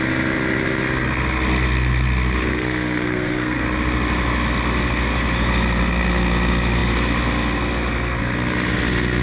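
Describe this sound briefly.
Nirvana Rodeo paramotor's two-stroke engine running steadily in flight, its pitch drifting up and down a few times, with wind hiss on the helmet-mounted microphone.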